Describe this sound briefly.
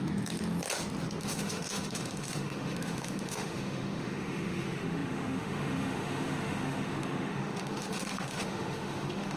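Gift-wrapping paper, tape and plastic packaging handled and torn open by hand.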